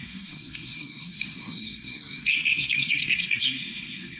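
A songbird singing: a few high, drawn-out whistles, then a quick run of about eight sharp falling notes.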